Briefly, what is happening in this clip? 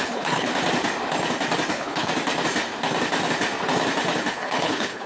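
ALCo WDG3a diesel locomotive horn.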